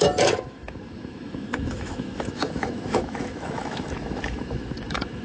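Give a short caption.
A pot of mussels steaming, with a few sharp clicks and knocks over a steady low rumble.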